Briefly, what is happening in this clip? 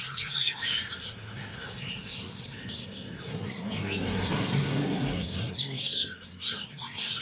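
Black-collared starling (Jalak Hongkong) calling continuously, a dense chatter of harsh squawks and squeaky notes.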